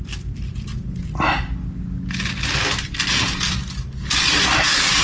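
Rustling, scraping handling noise in a few bursts as hands work on a clay sculpture and its armature, over a steady low hum. The handling noise starts about one and a half seconds in and is loudest near the end.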